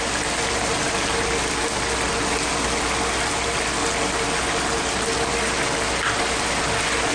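Tomato sauce simmering in a frying pan, a steady bubbling hiss with a few faint ticks.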